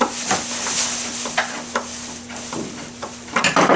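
Plastic wrapping on an office chair crinkling and rustling as the chair is handled, with scattered small knocks. A louder burst of rustling and knocks comes near the end.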